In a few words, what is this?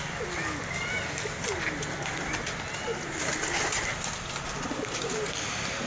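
pigeon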